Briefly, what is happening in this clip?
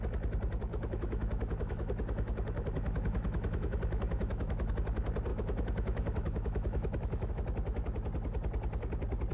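Rotor blades beating in a rapid, even pulse over a steady low hum, unchanging throughout.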